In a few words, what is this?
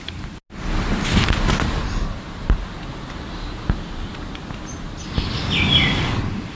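outdoor ambience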